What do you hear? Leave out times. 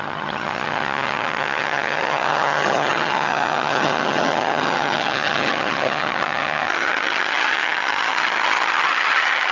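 Outdoor vehicle noise: engine hum that swells and fades as vehicles pass.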